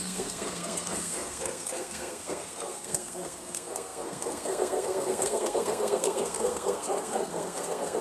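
Hartland G-scale model locomotive (the Ernest S. Marsh) and its cars running on the track, with a whirring motor and fast rattling wheels. It gets louder about halfway through as the train passes close by.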